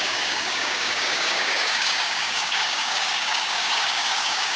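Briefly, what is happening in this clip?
Heavy rain mixed with hail pelting the ground: a dense, steady hiss with faint ticks of stones striking.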